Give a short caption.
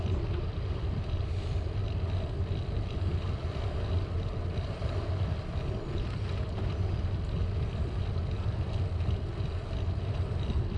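Steady low rumble of wind buffeting the microphone of a camera on a moving bicycle, with the bike's road tyres rolling on tarmac.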